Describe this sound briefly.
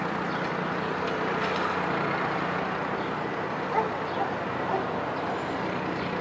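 A small farm tractor's engine running steadily as it tills soil with a rear-mounted rotary tiller.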